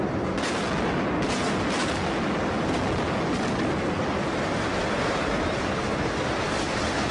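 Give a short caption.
Controlled demolition of a high-rise building.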